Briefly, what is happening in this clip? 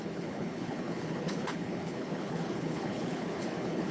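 Steady drone inside a parked airliner's cabin.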